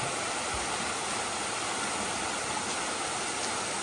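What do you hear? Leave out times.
Water of a rocky mountain stream flowing steadily over small cascades into pools.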